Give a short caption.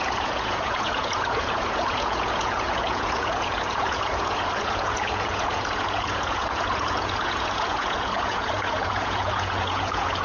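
Shallow stream flowing steadily over a stony bed.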